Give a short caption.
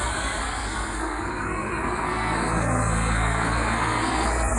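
Road traffic noise: a steady rumble from a vehicle on the street.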